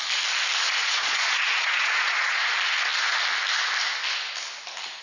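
Audience applauding. The clapping swells in just after the start, holds steady, and dies away near the end.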